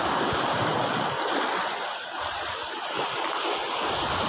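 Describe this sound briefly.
Small sea waves washing and splashing over a rocky shore, swelling and easing again several times.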